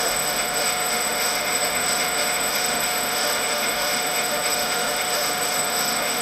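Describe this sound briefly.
Steady low hiss with a few faint steady tones and no distinct sound events, muffled as heard through a sealed camera housing.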